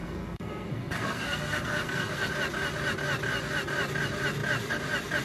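Suzuki Cultus three-cylinder engine being cranked by its starter motor without firing, a rhythmic beat of about four to five strokes a second that sets in about half a second in. It turns over the way an engine with weak compression does, which the mechanic puts down to a head gasket leaking after overheating.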